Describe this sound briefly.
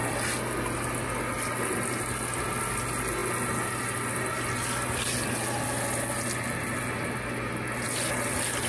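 Kitchen faucet running steadily into a sink, water splashing in the basin, over a constant low hum.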